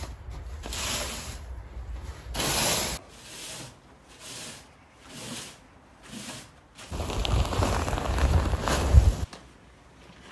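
Plastic fan rake scraping and dragging through sand in repeated strokes, about one a second, leveling it. The strokes fade out about nine and a half seconds in.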